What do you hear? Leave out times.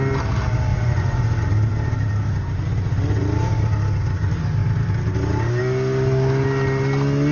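Snowmobile engine running under the rider, revving up and easing off again and again as the throttle is worked, its pitch climbing with each burst of throttle and dropping back between.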